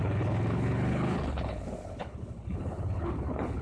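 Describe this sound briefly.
Motorcycle engine running under way.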